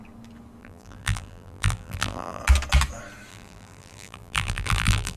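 Computer keyboard typing in short irregular runs of keystrokes, with a pause in the middle and a quicker flurry near the end.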